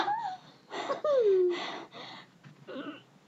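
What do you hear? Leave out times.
A boy laughing and giggling in short bursts.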